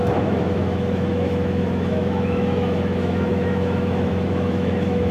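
A steady droning hum with one constant tone, over a noisy background of arena crowd sound.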